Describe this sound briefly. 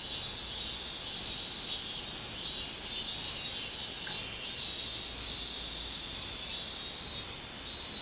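Robust cicadas (minmin-zemi, Hyalessa maculaticollis) singing in a tree: a high, pulsing chorus that goes on with short breaks.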